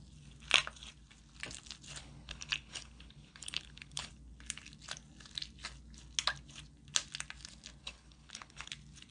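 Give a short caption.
Hands kneading, stretching and squeezing glossy slime, making rapid sticky clicks and crackles.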